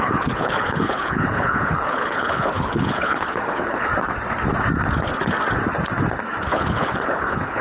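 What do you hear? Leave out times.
Walking footsteps and handheld-camera bumps, irregular low thumps, on a wet stone path and stone stairs, over a steady outdoor background hiss of light rain.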